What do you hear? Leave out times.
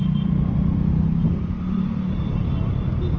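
Motorcycle engine running while the bike rides through city traffic, heard from on board with road noise.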